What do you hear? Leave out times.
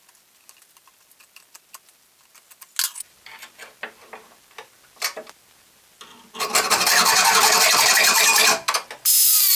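An angle grinder with a cut-off disc cuts 3 mm steel plate, its motor whine wavering and dipping as the disc bites. It comes after a few light clicks and a short rough burst.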